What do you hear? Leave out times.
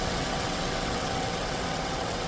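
Diesel tractor engine running as it pulls a rotary tiller through a flooded rice paddy.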